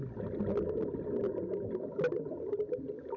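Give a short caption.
Scuba divers' exhaled air bubbling from their regulators, heard underwater through the camera.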